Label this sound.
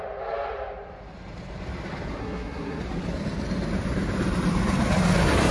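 steam locomotive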